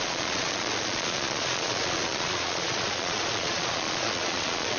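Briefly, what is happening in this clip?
River cruise boat under way: a steady rush of water from its hull and wake, with a low engine hum underneath.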